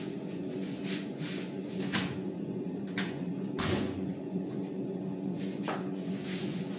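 Kitchen handling sounds: a large aluminium pot clunking down onto another pot and a wall cupboard door being worked, a string of knocks and clunks with the loudest about three and a half seconds in, over a steady mechanical hum.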